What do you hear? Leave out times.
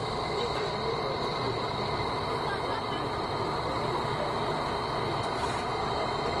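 Steady hiss and hum of the C57 1 steam locomotive standing in steam, with a few thin high whines held steady over it, and a crowd talking.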